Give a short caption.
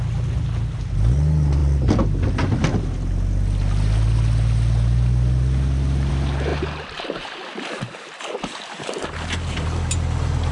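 Boat's outboard motor running.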